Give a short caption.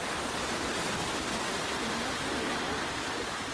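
Ocean surf breaking and washing up a beach.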